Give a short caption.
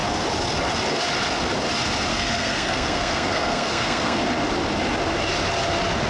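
Jet engines of an Airbus A330-900neo running on the runway: a steady engine whine over a broad rumble.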